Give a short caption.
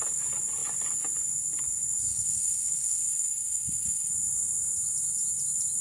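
Steady, high-pitched insect chorus. Over it come scattered hollow knocks and clusters of taps as bamboo poles are handled, set down and struck.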